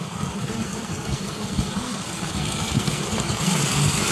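Small go-kart engine running, its sound growing louder as the kart drives up close, with a hiss of tyres on gravel building near the end.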